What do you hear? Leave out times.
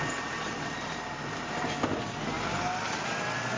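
Volvo FL250 side-loader garbage truck's diesel engine running, with a steady whine from the hydraulic lift arm as it picks up and tips a wheelie bin.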